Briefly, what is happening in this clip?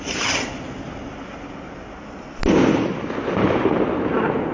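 Zeus Fireworks Moonraker firework rockets.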